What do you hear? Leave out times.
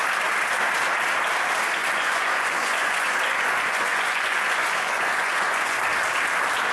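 Audience applauding steadily, a dense, even wash of hand claps.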